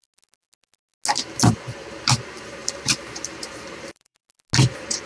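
Stack of trading cards being flipped through by hand: a handful of separate sharp clicks and snaps of card edges. The sound drops out to dead silence at the start and again briefly in the middle.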